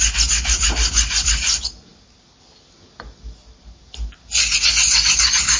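Straight razor with a taped spine stroked back and forth on an Atoma 600 diamond plate to set the bevel: a fast, even rasping, about five or six strokes a second, with a slight banging that a protruding part of the blade's shape makes on the plate. The strokes stop about two seconds in and start again after about two and a half seconds of near silence.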